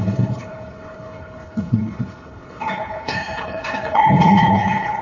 Giant Windchime Array on Danube Island
6 giant windchimes, driven by 10 meter high finned poles. Located on the new island Donauinsel formed by dredging the New Danube channel, for flood control.
Vienna, Austria, 8 December 2011